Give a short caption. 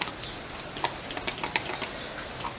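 Scattered light clicks and taps of hands handling a thin plastic stencil and paper on a craft table.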